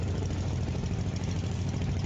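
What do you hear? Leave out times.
Engine of a motorized outrigger boat (bangka) running steadily under way, heard from on board: a loud, even low hum that holds without a break.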